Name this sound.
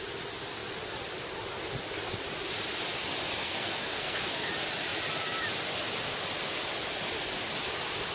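stream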